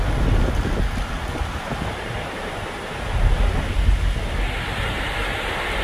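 Heavy rain falling steadily, with wind buffeting the microphone in gusts, strongest a little past the middle.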